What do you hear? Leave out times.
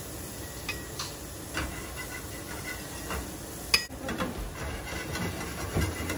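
Cheese frying under a corn tortilla in a hot nonstick pan, sizzling steadily as it browns against the pan.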